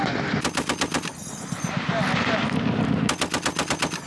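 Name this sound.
machine gun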